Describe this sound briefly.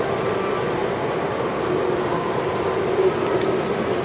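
Steady railway station din: a continuous rumble with a wavering hum and no distinct events.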